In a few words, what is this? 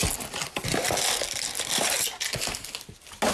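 card packs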